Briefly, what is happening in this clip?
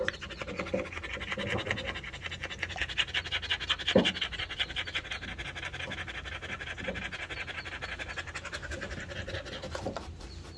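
A dog panting rapidly and evenly, winded after running.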